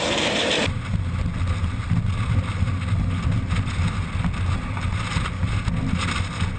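A Zero XU electric motorcycle riding past close by, a rising hiss of tyres and motor. About half a second in this gives way to a strong, fluttering rumble of wind on the microphone as the bike approaches from a distance. The sound cuts off suddenly near the end.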